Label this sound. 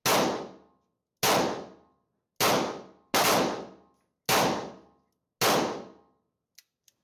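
revolver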